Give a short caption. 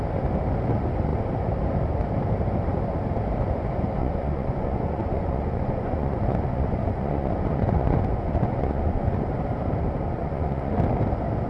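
Cessna 172's piston engine and propeller droning steadily in flight, heard from inside the cabin, mixed with wind noise.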